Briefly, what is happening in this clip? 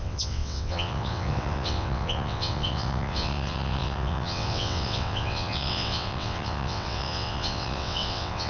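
Eastern chipmunk giving its repeated 'chip' call.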